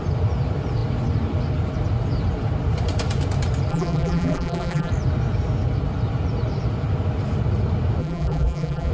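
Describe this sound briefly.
Steady low outdoor background rumble.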